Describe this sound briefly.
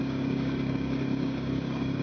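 Small boat's engine running steadily at an even speed.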